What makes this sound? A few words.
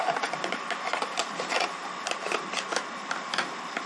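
clicks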